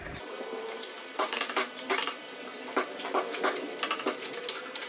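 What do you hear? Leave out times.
Light, irregular clicks and clinks of hand tools and bolts being worked at the motorcycle's battery terminal wiring.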